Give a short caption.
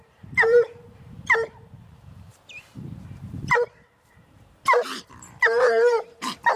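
Young Walker hound barking repeatedly at a caged raccoon.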